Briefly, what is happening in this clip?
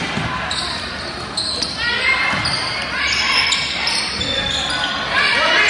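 Basketball game in a large gym: a ball bouncing on the court as players dribble, mixed with many voices of spectators and players calling out throughout.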